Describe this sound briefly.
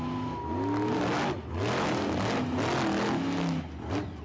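Monster truck engines idling with a steady low rumble.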